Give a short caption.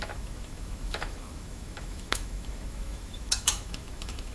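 Light metallic clicks and ticks from a hand-turned thread-insert tool winding a tanged wire thread insert into a rocker-stud hole in a cylinder head. The clicks come irregularly.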